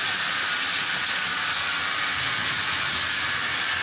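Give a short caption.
Märklin H0 model freight train, pulled by a diesel locomotive, running steadily around a loop of metal three-rail track: an even whirr from the motor with a low rumble of wheels on the rails.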